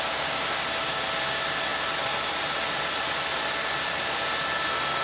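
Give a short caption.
Helicopter in steady cruise heard from inside the cabin: a constant engine whine with several steady high tones over an even rushing noise, unchanging throughout.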